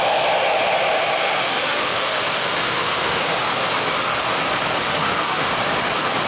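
Model train rolling past on three-rail track: the Weaver GE U25B locomotive's motor hum fades over the first couple of seconds as it passes, then a steady rattle and hiss of coal hopper wheels on the rails.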